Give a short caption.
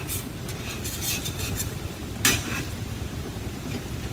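Metal slotted spatula scraping and tapping against a plate held over a skillet: a series of short, irregular scrapes and clinks.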